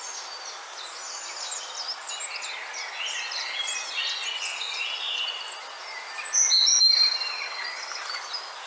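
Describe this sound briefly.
Birdsong from several birds.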